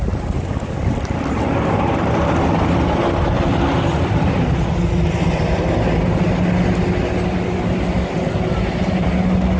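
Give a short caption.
An engine running steadily nearby, its low hum drifting slightly in pitch, with wind gusting on the microphone.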